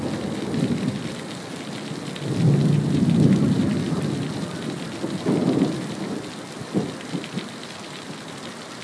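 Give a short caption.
Thunder rolling over steady rain. There are three deep, drawn-out rumbles.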